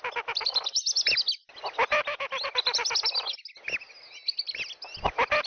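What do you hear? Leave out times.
Flock of whistling ducks calling.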